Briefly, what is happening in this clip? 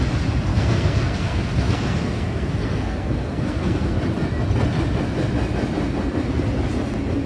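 Intermodal freight train of well cars loaded with trailers and double-stack containers rolling past: a steady, loud rumble of steel wheels on rail with faint knocks here and there.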